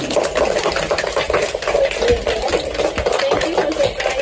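Small group of people clapping their hands, a dense run of irregular claps.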